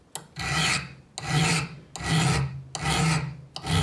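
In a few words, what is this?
file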